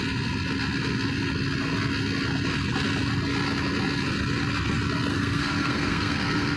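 Bajaj Pulsar NS200's single-cylinder engine running hard at high speed in top gear: a steady drone that creeps slightly higher in pitch, under heavy wind and road noise.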